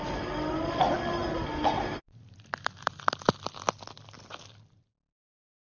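Dense, noisy film soundtrack that cuts off abruptly about one and a half seconds in, followed by a softer run of sharp crackling clicks that fades away, then dead silence.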